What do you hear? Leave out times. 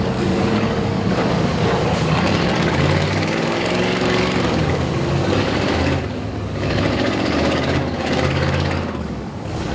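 Several school bus engines revving hard and straining under load, pitch rising and falling, as the buses ram and push against each other.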